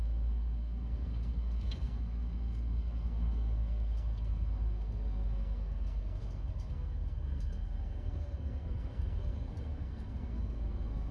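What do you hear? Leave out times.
Scania N270UB OmniCity bus heard from inside the saloon while under way: its five-cylinder diesel and drivetrain give a deep steady rumble over road noise, with a fainter whine that rises and falls as the bus speeds up and slows. A couple of brief rattles come from the body.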